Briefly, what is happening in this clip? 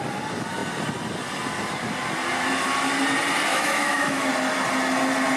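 Mack cabover garbage truck's diesel engine running and repeatedly revving up and down as its automated side-loader arm cycles, with sharp clanks and bangs of carts being handled and dumped.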